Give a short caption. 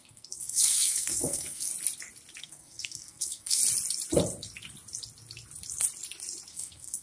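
Breadfruit chips dropped by hand into hot frying oil, the oil sizzling up each time a handful goes in.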